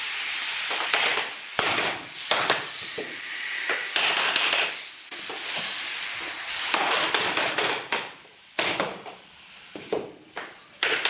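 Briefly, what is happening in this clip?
Laminate floor planks being laid and fitted: repeated scraping as planks slide over the floor and underlay, with sharp knocks and taps as their edges are locked together.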